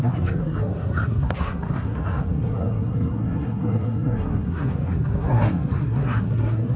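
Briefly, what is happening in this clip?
Two dogs playing, with short, scattered yips and whines over a steady low hum.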